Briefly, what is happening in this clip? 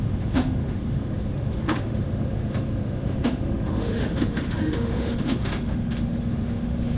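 MAN Lion's City CNG city bus idling at a standstill, heard from the driver's cab: a steady low engine rumble with several sharp clicks and rattles.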